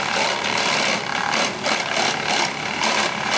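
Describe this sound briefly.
Timberwolf 150 VTR wood chipper running steadily.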